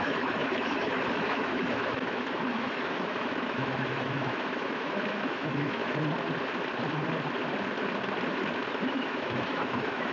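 River water flowing steadily, a continuous even rush of moving water.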